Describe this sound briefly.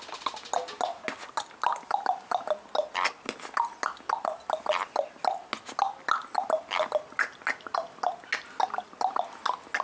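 A man beatboxing with his mouth.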